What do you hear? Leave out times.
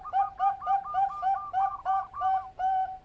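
Bangkok zebra dove (perkutut) singing.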